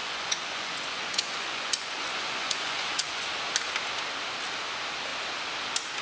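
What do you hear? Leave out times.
A heavy downpour: a steady hiss of rain, with scattered sharp ticks over it.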